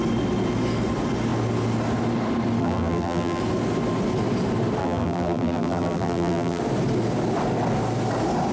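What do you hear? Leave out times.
Keihan 13000-series electric commuter train idling with a steady hum.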